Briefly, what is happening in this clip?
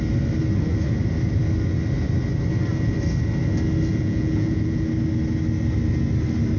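Boeing 737-800 jet engines and airflow heard from inside the cabin during the climb after takeoff: a steady loud rumble with a steady hum and a fainter high whine on top.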